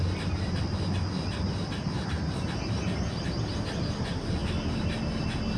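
Fast, rhythmic forceful exhalations through the nose, the kapalbhati pumping of bhastrika pranayama, over a steady low background rumble, with a bird chirping briefly in the middle.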